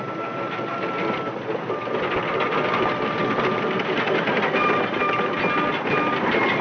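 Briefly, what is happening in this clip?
Old steam train running, its wheels clattering over the rails with a steady high squeal above the noise.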